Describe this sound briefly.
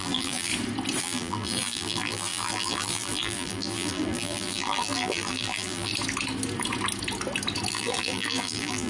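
Water trickling and dripping steadily, an even splashy patter of many small irregular drops.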